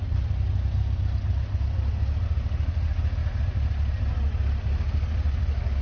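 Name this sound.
car engine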